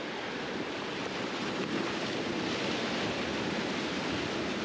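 Sea surf surging and washing over shore rocks in a continuous, steady rush of water: the wake waves of a passing fast ferry breaking at the angler's feet.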